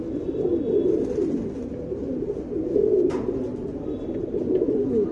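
Domestic pigeons cooing without a break, several calls overlapping, with a single sharp click about three seconds in.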